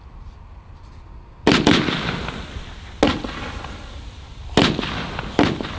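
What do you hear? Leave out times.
Three 20 mm Blue Comet Hong Kong candles (roman candles) firing together.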